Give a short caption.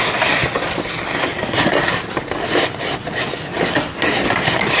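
Cardstock being folded and pressed along its creases by hand: quiet paper rustling with scattered short crackles and taps.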